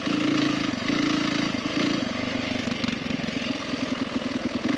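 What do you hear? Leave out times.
Yamaha WR450F single-cylinder four-stroke dirt bike engine running under throttle on a trail ride, its revs rising and falling with gear changes.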